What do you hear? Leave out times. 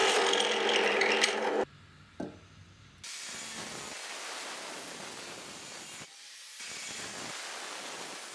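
Benchtop drill press with a brad-point bit running and boring into wood, in several passes.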